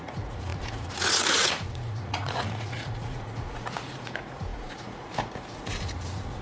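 A short, loud rasping rip about a second in, as the hook-and-loop (Velcro) fastening of a tablet case's fabric hand strap is pulled apart. Scattered light clicks and taps of hands handling the plastic case come before and after it.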